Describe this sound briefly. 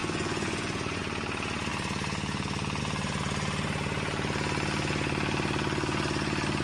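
Rice milling machine, a combined cleaner, husker and mill, running steadily: a constant low hum with an even hiss over it as grain passes through.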